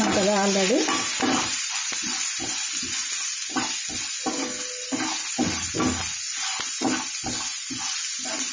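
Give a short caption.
Diced potatoes, onion and spice powders frying in oil in a nonstick pan, sizzling steadily, while a spatula stirs and scrapes them with frequent light knocks against the pan.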